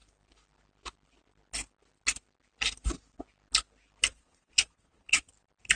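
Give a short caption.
Close-up eating sounds of rice and hilsa curry eaten by hand from a steel plate.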